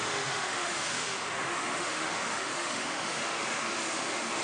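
Light pro stock pulling tractor's turbocharged diesel engine running at full power under heavy load as it drags a weight-transfer sled down the track, a steady, loud engine note over a rushing turbo roar.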